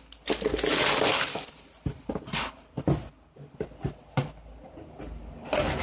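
Plastic wrapping crinkling and tearing as it is pulled off a cardboard box, then scattered sharp clicks, knocks and rustling as the box and its contents are handled.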